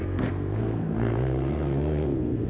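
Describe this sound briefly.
Dirt bike engine under way, revving up and down with the throttle so its pitch keeps rising and falling.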